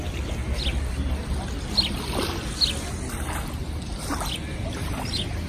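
Lakeshore ambience: water lapping at the shore under a steady low rumble, with brief high chirps scattered through.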